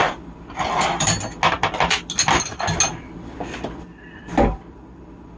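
Steel combination wrenches clinking and jangling against each other in a wrench set as one is picked out, a quick run of sharp clicks, followed by a single dull thump.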